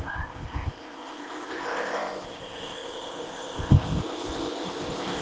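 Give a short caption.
Quadcopter's electric motors and propellers buzzing in flight.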